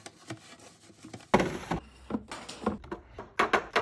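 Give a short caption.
Groceries being handled and stocked into a fridge: a run of quick clicks, knocks and taps as cartons and jugs are set into clear plastic fridge bins.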